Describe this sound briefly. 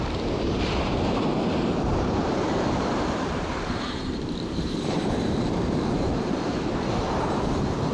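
Wind buffeting the microphone in a loud, uneven low rumble, with ocean surf washing underneath.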